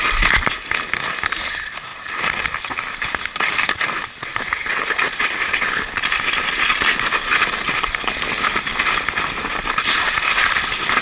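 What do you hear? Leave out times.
Plastic sled sliding over snow: a steady scraping hiss with small bumps and knocks.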